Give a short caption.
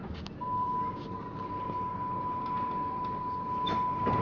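Hamburg U-Bahn DT3-E train.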